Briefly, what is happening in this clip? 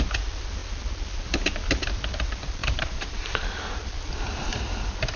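Typing on a computer keyboard.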